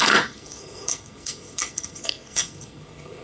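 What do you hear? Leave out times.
Handling noise from a wooden stick and a steel ruler being picked up and laid against each other.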